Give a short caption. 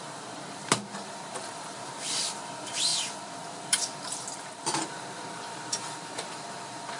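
Water splashing in a stainless-steel bowl as fish are washed by hand, with scattered clinks and knocks over a steady hum.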